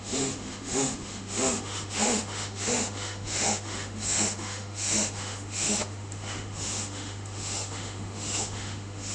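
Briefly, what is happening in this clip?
Hand-pump spray bottle sprayed over and over onto a dog's coat.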